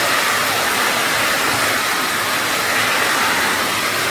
Sound effects > Natural elements and explosions
Rain drops
Recording the sound of rain from a mobile phone
Water, Drops, Nature